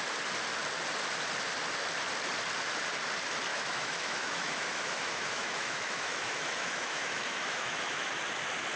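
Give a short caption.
Mountain stream rushing over rocks, a steady hiss of running water.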